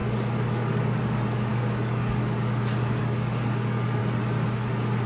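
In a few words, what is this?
hum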